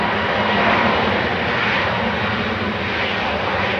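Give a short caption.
Airbus A321neo's Pratt & Whitney geared turbofan engines running as the airliner rolls along the runway: a steady jet engine noise with a faint low hum running through it.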